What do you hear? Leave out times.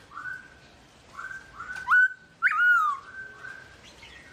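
Caged black-throated laughingthrush (Garrulax chinensis) singing.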